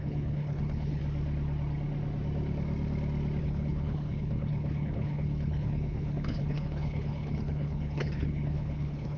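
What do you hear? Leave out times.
Boat engine running steadily at low revs.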